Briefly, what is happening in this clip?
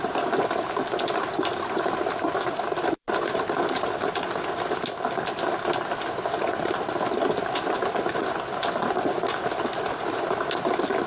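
Underwater ambience picked up by a camera in a waterproof housing on the seabed: a dense, continuous crackle of small clicks and ticks.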